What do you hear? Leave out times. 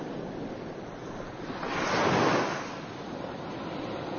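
Ocean surf.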